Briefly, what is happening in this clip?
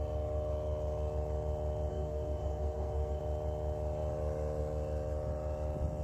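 Portable electric air pump (tire inflator) running steadily with a fast, even throbbing hum, pumping air into a leaking tire.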